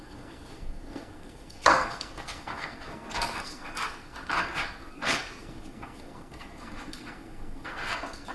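Handling sounds of a 3D-printed plastic face-shield headband being threaded with elastic cord: irregular light rustles and plastic scrapes, a second or two apart.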